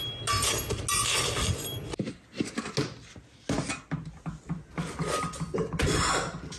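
A person coughing in several short bursts, spread out with pauses between them: the dry cough of someone ill.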